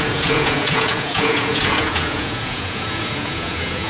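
Steady mechanical hum of a standing steam locomotive under steam, with a few sharp clicks about twice a second during the first two seconds.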